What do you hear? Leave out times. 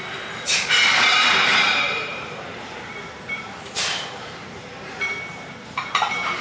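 Barbell loaded with York iron plates being pressed overhead for repetitions.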